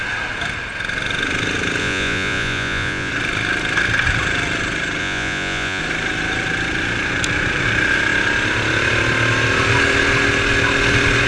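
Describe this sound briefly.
Sodi RX7 kart engine running hard on the track, its pitch rising and falling again several times as it revs up and drops back.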